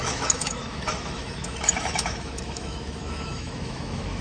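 Steady low rumble with a few light clicks and taps in the first two seconds or so, as the metal parts of a saildrive shaft housing are handled.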